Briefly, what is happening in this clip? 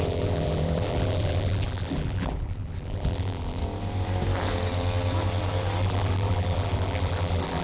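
A motor running steadily with a low hum, its pitch wavering up and down.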